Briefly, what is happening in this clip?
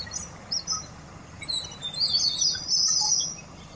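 Lesser whistling ducks calling: a quick run of high, thin whistled notes.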